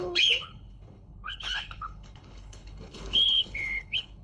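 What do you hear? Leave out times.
Lutino cockatiel whistling: a string of short whistled notes and chirps, some gliding up and some dropping in pitch, with brief pauses between them.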